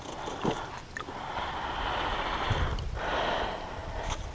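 A person breathing heavily close to the microphone: two long, hissy breaths, the first from about half a second in, the second just past the middle.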